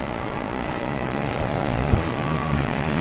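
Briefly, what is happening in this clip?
ATR twin-turboprop airliner at takeoff power on its takeoff roll, a steady engine and propeller noise that grows louder.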